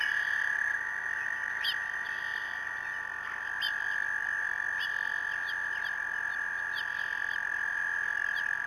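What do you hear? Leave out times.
A chorus of frogs trilling: several long, steady trills overlap at slightly different pitches.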